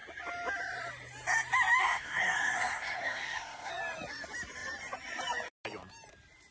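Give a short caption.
Several gamefowl roosters crowing, their calls overlapping.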